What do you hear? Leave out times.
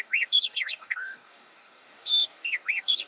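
Songbird singing: two matching phrases of quick swooping chirps and short high whistles, with a brief pause between them.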